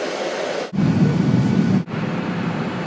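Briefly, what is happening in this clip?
Short clips of airliner interior noise cut together: first a steady cabin hiss.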